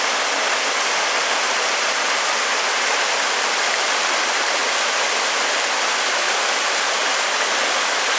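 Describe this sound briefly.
Small waterfalls cascading into a rocky river pool: a steady, loud hiss of rushing water with little low rumble.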